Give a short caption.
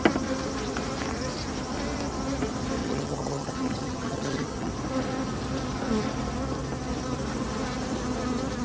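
Honeybees buzzing over an opened hive's frames and comb, a steady wavering hum.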